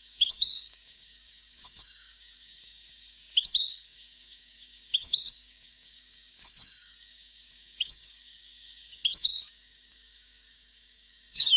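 European goldfinch giving short, high, chirping call phrases, one about every one and a half seconds, eight in all, over a steady hiss. It is a Palestinian-dialect goldfinch recording used to tutor young birds.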